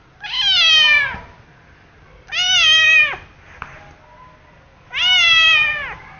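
White Persian cat meowing three times, each call drawn out for about a second and dropping in pitch at its end, as a hand bats at it in rough play.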